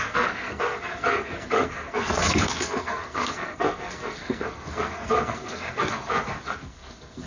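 German Shepherd panting hard and fast in excitement, quick rhythmic breaths about two to three a second. A brief knock sounds about two seconds in.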